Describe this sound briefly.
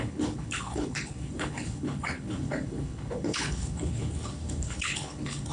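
Close-miked chewing and wet mouth smacks of someone eating beef curry with rice.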